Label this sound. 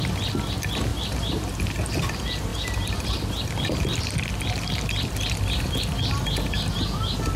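duckling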